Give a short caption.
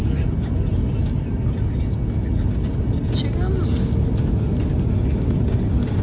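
Cabin noise inside a jet airliner on final approach and landing.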